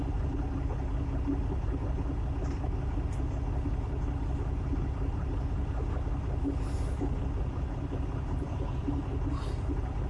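Steady low rumble and hum inside a truck cab, the engine idling, with a few faint clicks.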